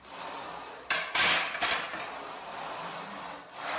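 Smith machine bar being moved on its guide rods: a continuous metallic scraping rub, with a sharp knock about a second in.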